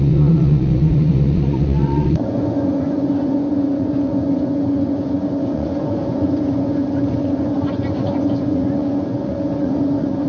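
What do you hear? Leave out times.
Jet airliner's engines heard from inside the cabin while taxiing: a steady hum holding a constant tone.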